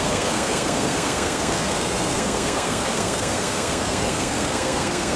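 The Rhine Falls, a large river waterfall, with a steady, unbroken rush of water pouring over the rocks and churning below.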